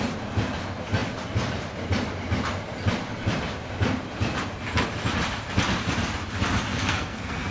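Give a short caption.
A train passing close by.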